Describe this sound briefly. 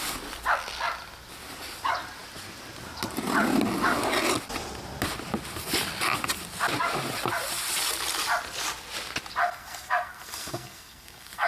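A dog barks again and again in short calls, while a cardboard box is handled and its flaps are pulled open, making clicks and rustles.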